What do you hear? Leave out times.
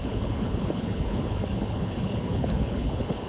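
Gusty wind buffeting the microphone from a car driving down a rain-wet street, heard as an uneven low rumble mixed with road noise.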